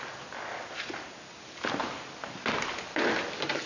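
Footsteps of a man walking a few paces: about half a dozen uneven footfalls and scuffs, louder in the second half.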